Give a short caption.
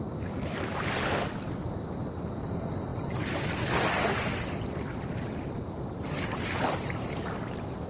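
Small harbour waves lapping gently.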